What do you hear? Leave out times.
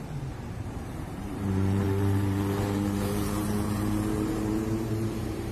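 Road traffic passing, with trucks and cars going by one after another and their engines droning.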